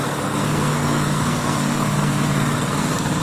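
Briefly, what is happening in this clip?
Modified 4WD pulling truck's engine running hard and steady under load.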